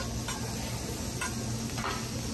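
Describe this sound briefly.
Metal spatula scraping and tapping on a flat-top teppanyaki griddle as it works diced meat, giving several sharp clicks over a steady sizzle of the meat frying.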